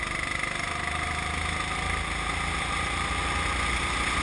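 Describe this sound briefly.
Go-kart engine running hard under the driver, its pitch rising and falling as the kart brakes and accelerates through corners, with wind rumbling on the kart-mounted microphone.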